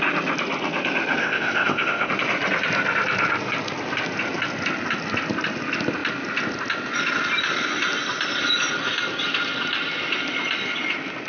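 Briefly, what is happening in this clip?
Sound from a LokSound nano DCC decoder in a Heljan OO-gauge Class 13XX pannier tank: steam exhaust chuffs from its small speaker, with the fast clicking of the train's wheels on the track.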